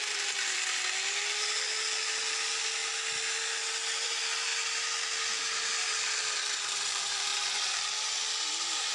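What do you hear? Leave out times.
Electric chainsaw with a 16-inch bar running without a break and cutting into a block of wood, its motor whine dipping slightly in pitch now and then as the chain bites.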